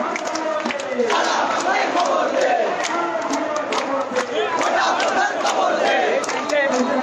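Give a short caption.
Large crowd of marching protesters shouting slogans together, many voices overlapping, with frequent sharp clicks over the voices.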